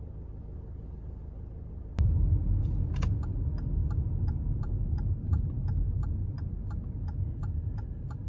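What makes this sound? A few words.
car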